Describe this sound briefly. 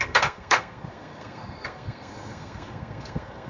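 Sharp metallic clanks and knocks on an aluminium extension ladder as a firefighter climbs it with a pike pole, in a few short clusters, over a steady low rumble like an engine running.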